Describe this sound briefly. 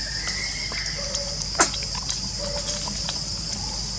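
Outdoor ambience dominated by a steady, high-pitched insect drone, with a few faint held calls lower down. Scattered sharp clicks sound over it.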